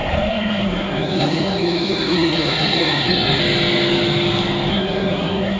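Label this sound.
extractor fan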